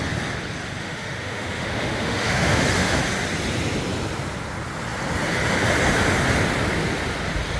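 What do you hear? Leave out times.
Surf from a rough sea breaking on a sandy beach.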